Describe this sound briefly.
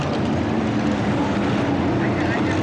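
Several modified dirt-track race cars' V8 engines running together in a steady drone as the field circles the oval at an even pace, with no hard revving.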